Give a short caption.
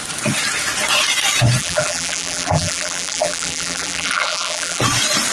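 Egg and parsley omelette frying in hot oil in a pan: a steady sizzle, with a few knocks and short scrapes of a utensil as the omelette is broken up and turned.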